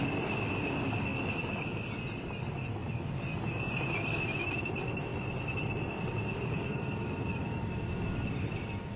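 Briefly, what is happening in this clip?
M1A1 Abrams tank passing: a steady high whine from its AGT1500 gas turbine over the loud noise of its tracks and running gear.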